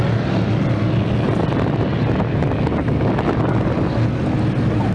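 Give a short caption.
Offshore powerboat engines running loud and steady at high speed as the boats race past, with wind buffeting the microphone.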